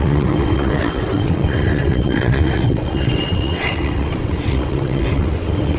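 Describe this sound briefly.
Outdoor street ambience: distant road traffic over a steady, uneven low rumble.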